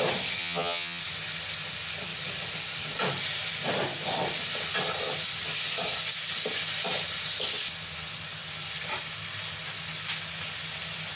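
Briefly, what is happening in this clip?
Small pieces of marinated beef sizzling loudly in hot oil in a metal wok. The sizzle starts suddenly as the meat goes in, and a metal spatula scrapes and knocks against the pan as the pieces are stir-fried.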